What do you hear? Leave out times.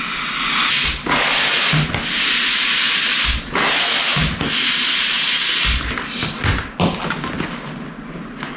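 Hand air pump pushing air through its hose into an inflatable kayak seat.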